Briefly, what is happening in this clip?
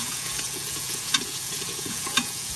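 Diced onion sizzling in oil in an Instant Pot on its sauté setting, the onion being stirred, with several sharp clicks of a utensil against the pot.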